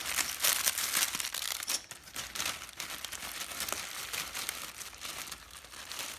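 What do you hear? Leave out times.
Plastic zip-lock bags crinkling as they are handled and rummaged through, in irregular spells.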